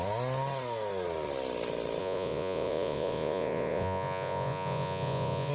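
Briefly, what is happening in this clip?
Stihl two-stroke chainsaw cutting into a wooden block.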